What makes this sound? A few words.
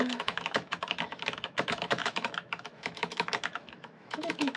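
keyboard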